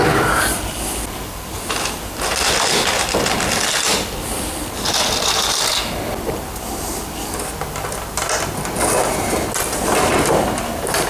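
Scattered rustling and clattering of workshop handling: thin plywood kayak panels shifting and knocking on a wooden workbench, and copper stitching wires being picked up and threaded through the panels. There are about half a dozen separate bursts, the strongest just after the start.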